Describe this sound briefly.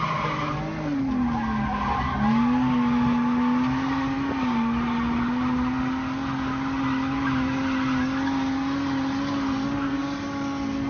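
Drift car's engine held at high revs while the tires squeal through sustained slides, heard from inside the cabin. The revs drop briefly and climb back a few times.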